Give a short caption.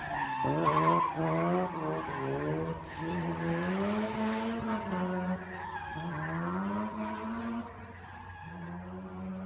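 A car drifting.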